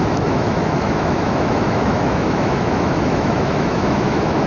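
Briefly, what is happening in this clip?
Ocean surf washing over a rocky shore, a steady, even rush of noise with no separate wave crashes standing out.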